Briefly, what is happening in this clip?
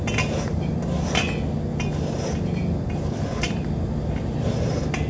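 An orange being zested on a long rasp zester propped in a stainless steel mixing bowl: irregular soft scraping strokes with light metallic clinks against the bowl, over a steady low hum.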